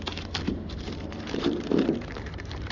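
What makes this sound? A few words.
parts handling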